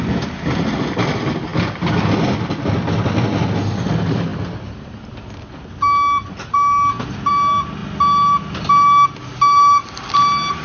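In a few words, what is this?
backup alarm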